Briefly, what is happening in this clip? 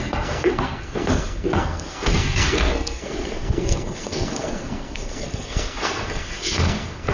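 Footsteps climbing stairs, an irregular run of thumps and knocks, with indistinct voices of people nearby.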